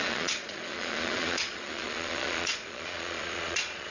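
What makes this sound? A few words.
hammer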